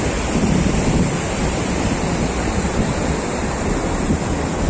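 Steady rush of river rapids, with wind buffeting the microphone.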